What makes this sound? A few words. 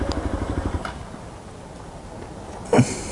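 motorcycle engine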